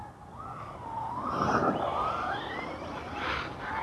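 Electric motor whine of lipo-powered RC short-course trucks, rising in pitch as a truck accelerates, with a loud rush of tyres on dirt about halfway through and another surge near the end.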